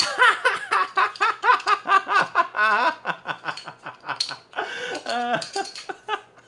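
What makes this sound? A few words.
laughter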